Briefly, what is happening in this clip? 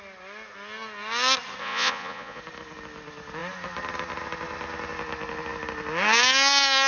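Ski-Doo 600RS race snowmobile's two-stroke twin, breathing through an MBRP race can, revving in short rising-and-falling blips that grow louder as the sled comes closer.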